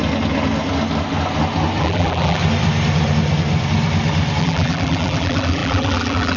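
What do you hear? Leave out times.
LS-style V8 in a square-body Chevrolet pickup idling steadily and loudly, just after a cold start.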